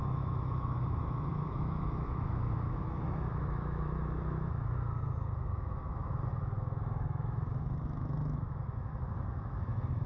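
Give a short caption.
Motorcycle engine running steadily while riding in city traffic.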